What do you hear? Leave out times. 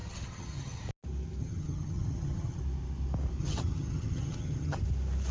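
Car engine running with a steady low rumble.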